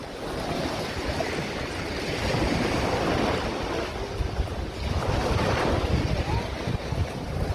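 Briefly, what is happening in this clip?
Small waves breaking and washing up a sandy shore.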